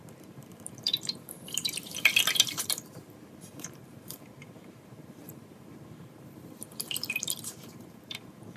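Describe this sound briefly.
A block of floral foam squeezed and crushed between fingers, crunching in four short bursts of crisp crackling with single small clicks between; the first and last bursts are the loudest.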